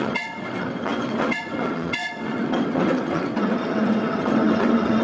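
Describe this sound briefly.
Seaton Tramway electric tram running on its track: steady motor and wheel noise with clicking from the rails.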